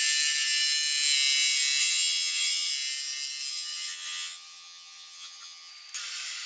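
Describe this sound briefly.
Atlas 618 bench lathe running while a cutting tool faces the faceplate. A rapid, even ticking comes first.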